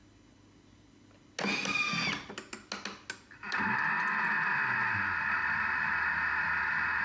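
Thermomix TM5 starting a cooking program: a brief whir about one and a half seconds in, then a few sharp clicks, then the machine settles into a steady running whir.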